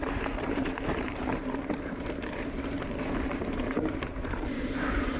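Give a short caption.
Mountain bike rolling along a dirt trail, its tyres crunching over dirt and gravel with scattered knocks and rattles from the bike.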